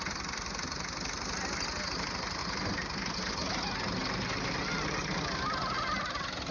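Small diesel tractor engine running steadily with a crackly, rattling clatter while its tipping trolley is raised.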